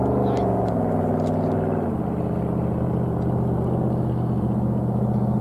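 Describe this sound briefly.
A motor engine running.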